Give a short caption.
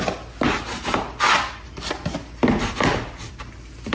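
Cork wallpaper being worked against the wall by hand.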